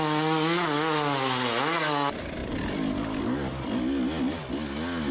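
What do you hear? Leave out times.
Two-stroke enduro motorcycle engines revving under load on steep climbs, the pitch wavering rapidly up and down as the riders work the throttle.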